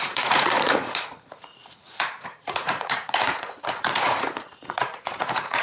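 A large plastic pouch of mass gainer crinkling and crackling as it is gripped and lifted in a cardboard box. It comes in three bursts of a second or so each, with short pauses between.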